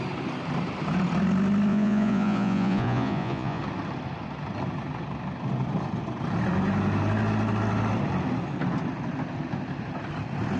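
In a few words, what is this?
backhoe loader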